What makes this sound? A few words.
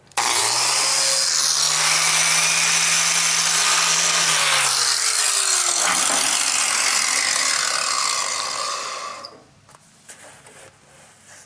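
grinder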